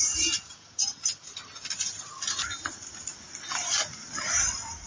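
Hot fried semolina gulab jamuns crackling faintly in sugar syrup, a few scattered soft ticks and short hisses as the balls draw the syrup in.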